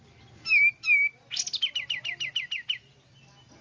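Olive-winged bulbul (kapas tembak) singing. It gives two loud down-slurred whistles about half a second in, then a fast run of about ten short falling notes, roughly seven a second.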